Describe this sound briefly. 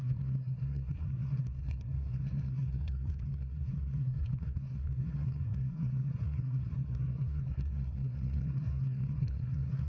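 Steady low rumble of travel along a road, wind and rolling noise, with a few faint ticks and clicks.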